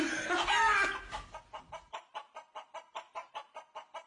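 Chicken sound: a loud pitched call that bends up and down for the first second and a half, then a quick run of short clucks, about five a second.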